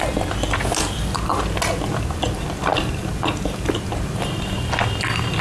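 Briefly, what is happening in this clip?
Close-miked mouth sounds of someone biting and chewing a soft malai chaap roll: wet smacks and clicks at an uneven pace.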